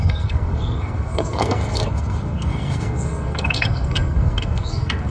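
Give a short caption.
Light metallic clicks and clinks of parts being handled on the opened top of a Detroit Diesel 60 series cylinder head, a few separate knocks over a steady low rumble.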